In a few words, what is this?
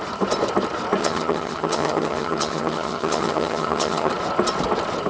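gas engine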